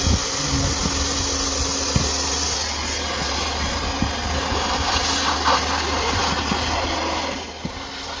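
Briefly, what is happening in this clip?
Handheld hot-air welding gun blowing as it melts and seals a geomembrane liner patch around a pipe, a steady fan hum with air hiss.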